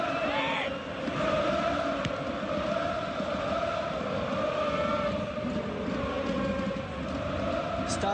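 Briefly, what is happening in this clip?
Stadium crowd of football supporters chanting and singing together, a steady, unbroken noise of many voices.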